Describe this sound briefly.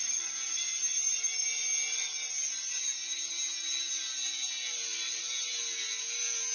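Electric angle grinder with a thin abrasive cut-off disc cutting through chainsaw bar steel plate, a steady high-pitched whine of disc grinding on steel. The sound thickens and deepens briefly a few times as the cut goes on.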